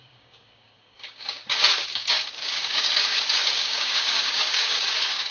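Plastic bag of green beans crinkling and rustling as it is handled and the beans are tipped out, starting about one and a half seconds in.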